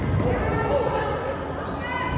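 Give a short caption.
A volleyball being struck and bouncing on a hardwood gym floor.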